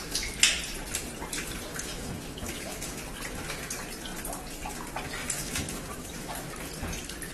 Escherange, France - Molvange schaft
Below the Molvange schaft. It's raining hard inside, we are prepairing ourselves to climb it without clothes, as it's wet.